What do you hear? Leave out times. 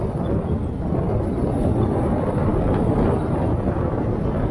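Steady road and wind noise of a Kia K3 driving along city streets: a constant low rumble of tyres and engine with a wash of air over it.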